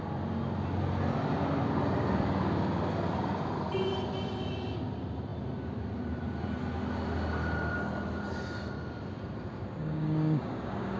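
Road traffic passing steadily, vehicles swelling and fading as they go by, with a short high horn toot about three and a half seconds in.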